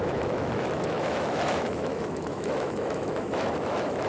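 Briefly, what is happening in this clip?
Steady wind buffeting the microphone of a phone filming from a moving vehicle, with engine and road noise underneath.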